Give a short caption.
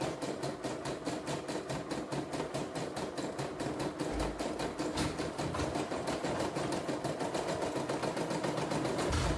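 CNY E960 portable embroidery machine sewing out a design, its needle running at a steady, rapid, even stitch rhythm.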